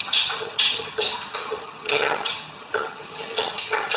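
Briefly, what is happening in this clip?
Hands rummaging through loose ignition coils and small engine parts: irregular clinks, rattles and rustling.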